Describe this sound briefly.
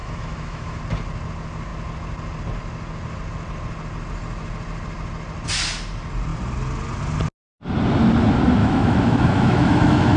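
Freightliner garbage truck's engine running as it pulls away.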